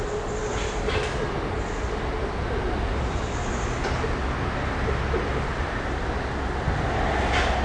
Moscow, Shipilovskiy pr. - Morning, Street Cleaning
Street cleaning, Street traffic
11 June, 09:10